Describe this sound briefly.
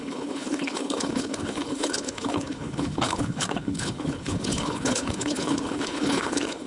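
Mountain bike riding over a rough dirt track: a steady buzz from the bike under a stream of irregular rattles and knocks as it goes over bumps.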